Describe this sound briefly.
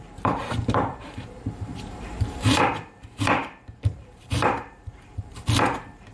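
Chef's knife slicing shallots on a wooden cutting board.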